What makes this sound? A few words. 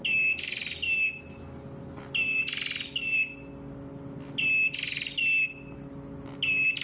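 songbird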